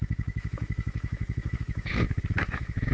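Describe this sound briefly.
Hero XPulse 200 4V single-cylinder engine running with a steady low firing beat.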